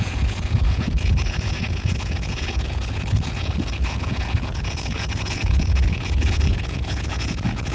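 Wind buffeting the microphone of a moving motorcycle, a heavy low rumble with the engine and road noise underneath. The buffeting swells for about a second near the end, and there is one short knock about midway.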